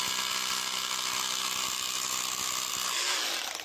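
Cordless drill boring a fixing hole for a wall plug into a concrete-block wall: a steady motor whine that spins down about three seconds in as the drill comes off.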